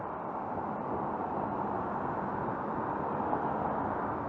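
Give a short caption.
Road traffic: a steady rush of tyre and engine noise from cars passing on the street.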